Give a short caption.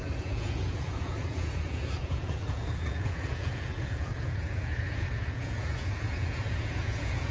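Freight train rolling past on the rails: a steady, heavy rumble of railcar wheels on track that swells slightly and never lets up.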